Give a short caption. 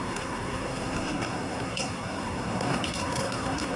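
Scattered light clicks and taps of fingers handling a toy Yamaha sport motorcycle model, over a steady low hiss.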